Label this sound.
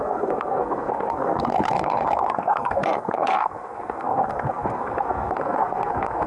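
waterfall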